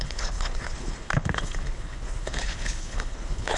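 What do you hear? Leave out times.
Fire-ring stones being moved by hand, clacking and scraping against one another, with about six separate knocks.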